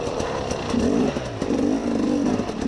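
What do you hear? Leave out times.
Enduro dirt bike engine heard from on board, its revs rising and falling over and over as the throttle is worked along a rough, rocky trail.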